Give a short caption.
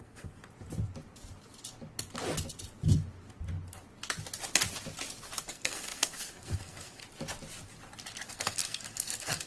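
Trading cards and their packaging being handled on a table: rustling of wrappers and sleeves, sliding cards, and scattered light taps and thumps.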